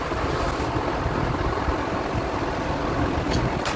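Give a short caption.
Steady low workshop noise.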